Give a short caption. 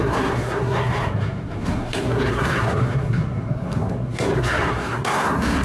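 Building-site work noise: a few sharp knocks and clatters, like buckets and tools being handled.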